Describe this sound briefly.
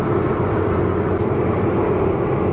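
John Deere tractor's diesel engine running, heard from inside the cab as it tows a pull-type dirt scraper: a loud, steady engine note.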